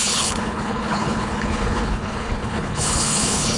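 Outboard motor running steadily at trolling speed. Two brief bursts of high hiss come near the start and again about two and a half seconds in.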